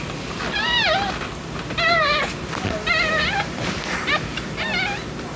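Newborn puppies squealing faintly: a series of about five short, high, wavering mewing cries.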